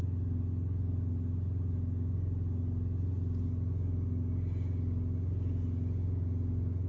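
A semi truck's diesel engine idling: a steady, even low drone that holds unchanged throughout.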